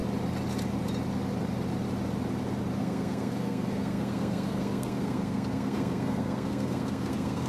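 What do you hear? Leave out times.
Riding lawn mower engine running steadily under mowing load, a constant low drone that holds the same pitch and level throughout.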